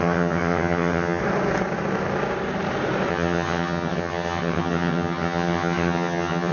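Supersport racing motorcycle engine running steadily at low revs as the bike rolls slowly back to the pits, growing slightly stronger near the end.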